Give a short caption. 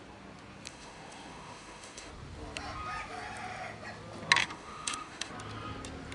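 Rooster crowing in the background, with hens clucking, over the soft sloshing of jujube fruit being rubbed clean by hand in a metal basin of water. A few sharp clinks of fruit against the basin.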